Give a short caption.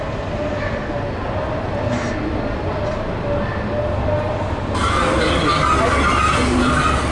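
Steady rumble of a moving vehicle with a faint steady hum.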